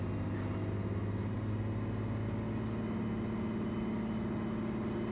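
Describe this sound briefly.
Pickup truck engine running steadily as the truck rolls slowly at low speed.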